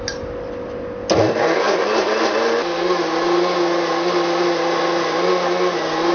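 Electric mixer grinder (mixie) switched on about a second in: its motor spins up with a rising pitch, then runs steadily as it grinds soaked moong dal, gram flour and water into batter in its steel jar, and stops just before the end.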